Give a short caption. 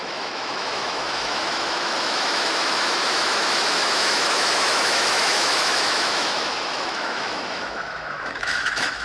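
Mazda Miata being driven hard around a track: loud rushing wind and road noise that swells and eases with speed, with the inline-four engine revving faintly underneath.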